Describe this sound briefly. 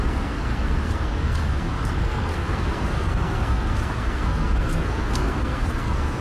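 Steady road traffic: a continuous low rumble of passing vehicles, with a few faint scattered ticks.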